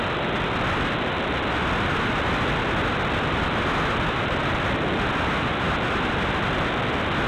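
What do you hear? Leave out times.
Steady loud static hiss from the analog FPV video link's audio channel, with no engine or motor sound in it.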